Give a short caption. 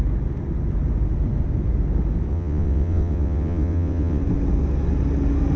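Wind buffeting the microphone and road rumble while riding an electric wheelchair bike attachment.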